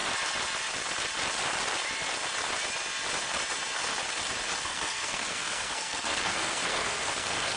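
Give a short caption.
Continuous dense crackling, hiss-like noise, evenly loud throughout, with no distinct events: outdoor dockside ambience sped up with the time-lapse picture.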